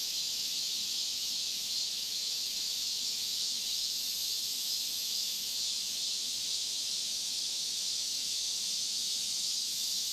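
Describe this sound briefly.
A steady, high-pitched chorus of insects, even throughout, with a fast flickering pulse in its highest notes.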